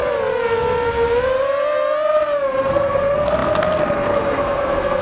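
FPV racing quadcopter's brushless motors whining in flight, the pitch dipping and then rising about two seconds in as the throttle changes. Wind rushes over the onboard microphone underneath.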